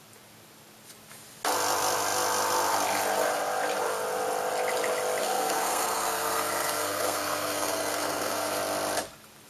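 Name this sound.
espresso machine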